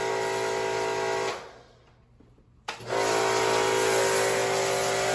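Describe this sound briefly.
Electric pressure washer running steadily, its motor and pump humming under the hiss of a foam cannon spraying snow foam.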